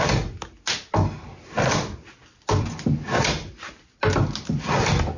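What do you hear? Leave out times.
Vintage L&IJ White timber-framing drawknife taking heavy rough-out cuts in wood.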